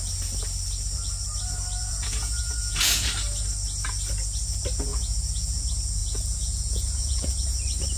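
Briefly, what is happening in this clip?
Insects droning steadily at a high pitch.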